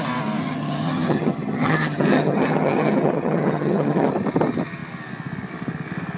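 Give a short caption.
Motocross dirt bike engines revving hard as they climb a steep grassy hill, the pitch rising and falling with the throttle.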